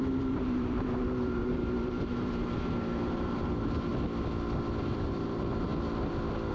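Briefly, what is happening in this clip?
Zontes U125's 125 cc single-cylinder engine accelerating up through the gears.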